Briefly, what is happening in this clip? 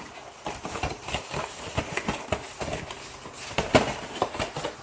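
Cardboard cereal box being handled on a hard countertop: irregular taps and knocks as it is tipped and set down.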